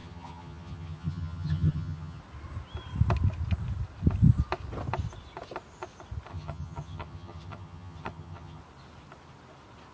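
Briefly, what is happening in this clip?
Plastic air filter housing lid on a Citroën DS3 being refitted and its screws tightened with a ratchet: scattered small clicks and knocks of tool and plastic, with three spells of duller, low handling bumps.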